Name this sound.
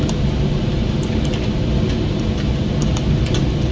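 computer mouse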